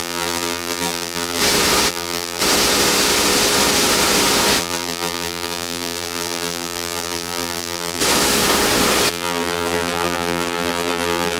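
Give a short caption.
Hawk 3-in-1 WoodPlaner running as a drum sander with 120-grit paper, a steady machine hum underneath, while a Sitka spruce guitar top plate is fed through and sanded thinner.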